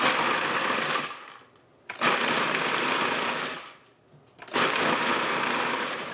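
Electric food processor pulsed three times, each run lasting about one and a half to two seconds with short pauses between, its blade chopping vanilla wafer cookies into crumbs.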